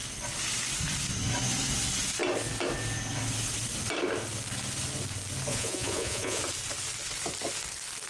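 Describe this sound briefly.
Fried rice sizzling in a hot frying pan while it is stirred and tossed with a wooden spatula, with repeated scrapes and knocks of the spatula against the pan over a steady sizzle.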